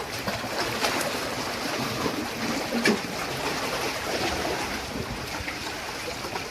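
Steady wash of sea water against rocks, mixed with wind on the microphone, with a few faint clicks.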